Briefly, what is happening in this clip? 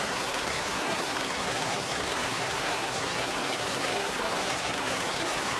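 Durafly T-28 electric RC model plane in flight heard from on board: a steady rush of airflow and propeller noise, with faint steady tones from the electric motor and propeller.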